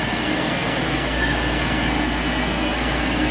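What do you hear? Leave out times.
Diesel engines of an East Midlands Railway Class 222 Meridian unit running in the platform.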